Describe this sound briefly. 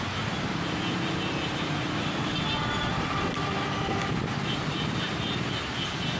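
Steady low rumble of a passenger train's wheels on the rails as it pulls away, with faint high tones now and then.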